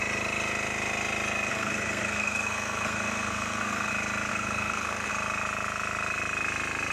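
Lutian 3 kW portable diesel generator, its 7 HP air-cooled single-cylinder diesel engine running at a steady speed, with a high steady whine over the engine note.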